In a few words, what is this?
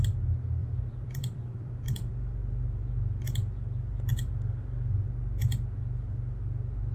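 computer mouse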